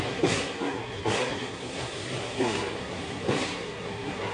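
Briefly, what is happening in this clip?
Express train's passenger coaches rolling past as the train comes into the station.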